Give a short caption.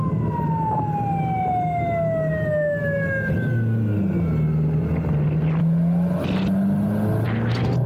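A siren wail holds a high note.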